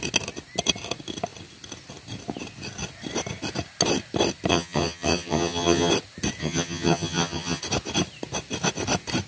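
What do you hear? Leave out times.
Stone pestle grinding dry spice seeds in a shallow mortar.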